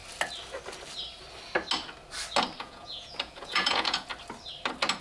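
Hand ratchet wrench clicking in short, irregular runs, with metal clinks, as a suspension bolt is worked tight.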